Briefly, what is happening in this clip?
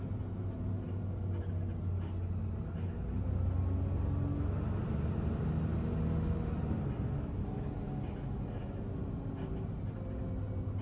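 Alexander Dennis Enviro300 bus's diesel engine heard from inside the passenger saloon, running with a steady low hum and its pitch rising and falling several times.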